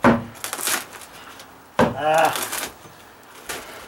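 Hammer blows on a rotted OSB plywood deck edge: two sharp strikes about two seconds apart, each followed by the cracking and splintering of the soft, rotten wood.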